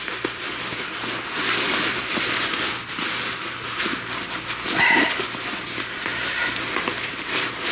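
Parachute-cloth hammock fabric rustling and crinkling as it is handled and pulled from its pouch, with small ticks from the handling and one short louder noise a little past halfway.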